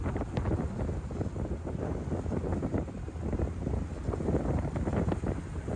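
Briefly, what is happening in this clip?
Wind buffeting the microphone in heavy, uneven gusts over the rush of a boat moving across the sea.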